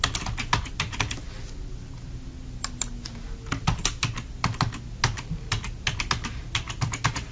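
Typing on a computer keyboard: quick, irregular keystrokes, with a pause of about a second a third of the way in before the typing resumes.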